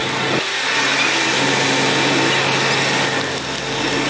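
Steady, fairly loud mechanical noise from a parked bus running close by, mostly hiss with a faint steady hum under it; it comes in suddenly just after the start.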